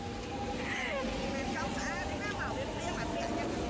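Electric commuter train standing at the platform with a steady hum and a low rumble. Faint voices are heard nearby.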